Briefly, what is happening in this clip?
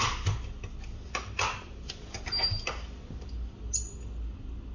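Small hard clicks and taps of tools and plastic and metal phone parts being handled during a smartphone repair.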